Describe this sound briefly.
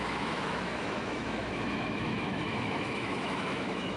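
Vintage diesel railbus train (M131.1443 'Hurvínek' and 810.160 railcar with trailer cars) passing close by.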